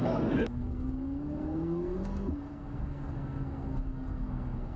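McLaren 570GT's twin-turbo V8 heard from inside the cabin, over road rumble: the revs climb steadily under acceleration, then drop sharply with an upshift into third about two and a half seconds in and run on fairly level.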